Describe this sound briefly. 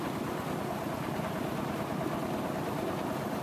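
Motorcycle tricycle's engine running steadily with a fast, even chug while it moves through floodwater, over the wash of water churning beneath it.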